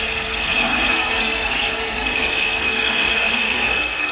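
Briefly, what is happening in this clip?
DeWalt Atomic 20V MAX 4-1/2-inch brushless cordless circular saw running at full speed and cutting through a 3/4-inch wooden board: a steady motor whine over the noise of the blade in the wood.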